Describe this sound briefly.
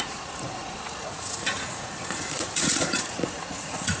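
Irregular scrapes and knocks of a hand tool digging and scraping into soil.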